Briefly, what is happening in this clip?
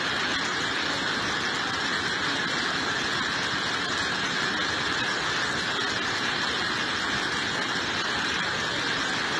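Steady roar of a muddy flash-flood torrent rushing over rocks.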